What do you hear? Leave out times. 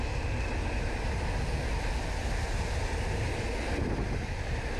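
Steady wind buffeting the microphone over the rumble of mountain bike tyres rolling fast on a concrete road.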